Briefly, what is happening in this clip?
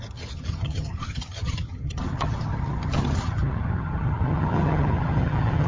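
Hands pulling a paper medical mask off a truck's plastic snorkel head, giving a few light clicks and rubbing.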